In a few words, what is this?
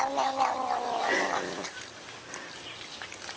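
cat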